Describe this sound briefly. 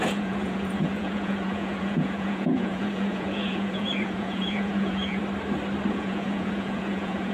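A steady low hum under even room noise.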